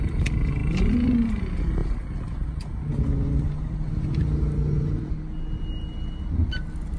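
Car cabin: engine and road rumble as the car rolls slowly and slows down. A regular ticking, about three a second, joins near the end.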